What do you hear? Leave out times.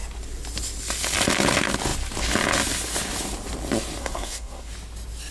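Compacted baking soda moulded into pyramid blocks, crushed and crumbled by bare hands. It crunches in irregular louder bursts, with softer powdery crumbling in between.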